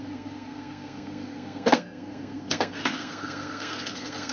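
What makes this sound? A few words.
sewing machine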